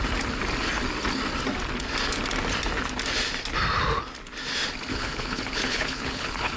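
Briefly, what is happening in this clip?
Mountain bike descending a loose, dry dirt trail at speed: wind buffeting the helmet or bar microphone, tyres rolling and skidding over loose dirt, and the bike rattling and knocking over bumps.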